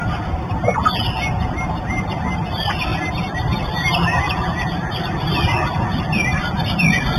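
Songbirds singing, among them northern cardinals, Carolina wrens and an American robin, with falling whistled notes repeating about once a second.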